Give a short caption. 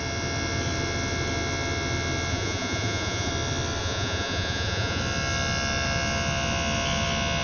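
Steady electric buzz from a small liquid-circulation pump and an ultrasonic transducer running in a beaker of water, with a low hum and several steady high tones.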